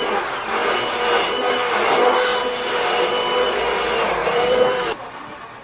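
Electric immersion blender running in a pot of body lotion, a steady motor whine whose pitch sags twice as the blades are loaded, then switched off suddenly a little over four and a half seconds in.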